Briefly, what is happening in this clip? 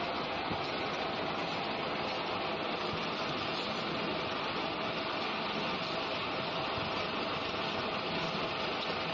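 Steady mechanical noise of a potato chip processing line, its stainless-steel mesh-belt conveyors running as slices drop from one belt to the next.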